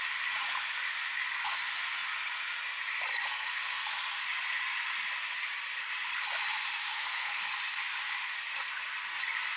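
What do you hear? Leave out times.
Steady hiss of a lathe tool cutting a steel bar held in the collet chuck of a Myford Super 7 lathe.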